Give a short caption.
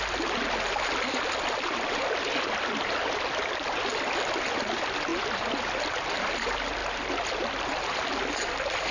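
Stream water running steadily, with a few faint small ticks over it.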